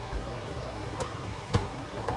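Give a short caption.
Street ambience at a food stall: a steady low rumble of traffic, with a few sharp clinks and knocks as containers are handled.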